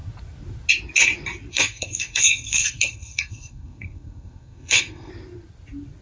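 Hands handling a picture book and its small removable figure: a quick run of clicks and rustles about a second in, then one sharper click about five seconds in.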